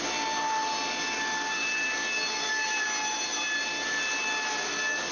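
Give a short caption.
Hitachi CB75F resaw band saw with a 3-inch, 1-tooth-per-inch blade ripping rough white oak freehand in two long cuts, each a steady whine over a rasping hiss.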